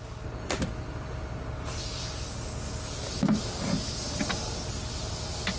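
Knocks and clunks of a beehive being opened by hand: bricks lifted off, the metal-covered lid taken off, and a plastic bucket feeder picked up. A couple of sharp clicks come just under a second in, a dull thump about three and a half seconds in is the loudest, and a few lighter knocks follow.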